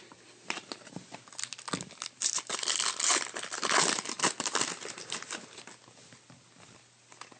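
Foil wrapper of a Topps Chrome trading-card pack crinkling and being torn open by hand: a run of dense crackling rustles, loudest about three and a half seconds in and thinning out after.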